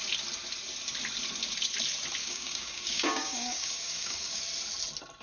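Kitchen faucet running into a stainless steel sink, the stream splashing over a coffee-maker part as it is rinsed, with a single sharp clunk about three seconds in. The water shuts off abruptly about five seconds in.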